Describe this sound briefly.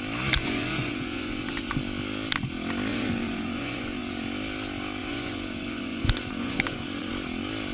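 Yamaha dirt bike engine under hard riding, its pitch rising and falling as the throttle is worked, with sharp knocks and clatter from the bike over rough ground.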